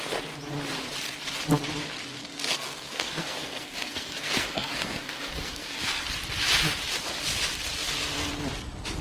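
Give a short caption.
Disturbed honeybees buzzing close around the microphone while a wild comb is being cut.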